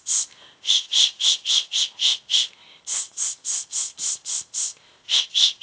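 A woman repeating voiceless hissing speech sounds in quick short puffs, about five a second, in alternating runs of sharp "s" hisses and lower "sh" hushes, each run lasting a second or two with short pauses between. This is an articulation drill.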